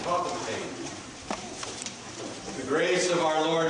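A man's voice chanting on long, held pitches, in the manner of a priest intoning the liturgy. It starts about three seconds in, after a quieter stretch broken by a single sharp click.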